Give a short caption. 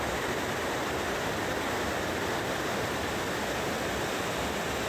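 Steady rush of water pouring over a dam spillway.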